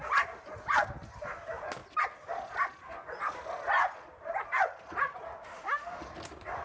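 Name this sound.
dog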